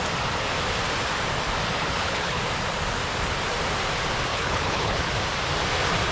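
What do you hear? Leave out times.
Ocean surf breaking and washing over the rocks below a sea cliff, a steady rushing with wind buffeting the microphone.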